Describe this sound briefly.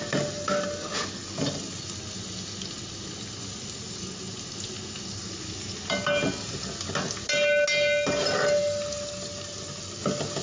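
Chopped garlic and cumin seeds sizzling in hot oil in a metal karahi, with a steel spoon stirring and scraping the pan and clinking against it several times, some clinks ringing briefly.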